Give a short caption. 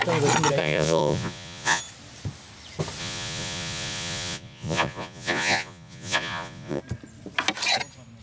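Kitchen knife cutting dragon fruit flesh into cubes: a few scattered sharp strokes.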